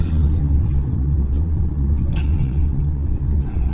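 Steady low rumble of a car driving, heard from inside the cabin, with a few faint brief knocks or rattles.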